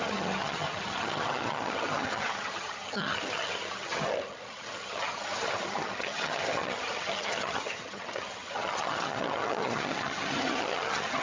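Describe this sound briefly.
Brown paper bag carrying a cat being dragged over a rug, a rough scraping rustle of paper that comes and goes with the pulls, with a few sharper crackles of the bag.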